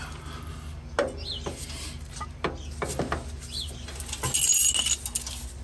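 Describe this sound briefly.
Heavy steel tractor drawbar parts and a steel pin clinking and knocking against each other and the drawbar mount as they are fitted by hand.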